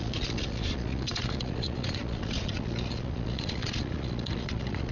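Light plastic clicks and taps from a Takara Masterpiece Optimus Primal action figure's parts being handled and shifted by hand, scattered irregularly throughout.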